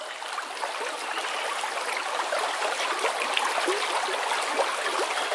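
Water rushing and gurgling: a steady wash with many small bubbling chirps, swelling over the first second.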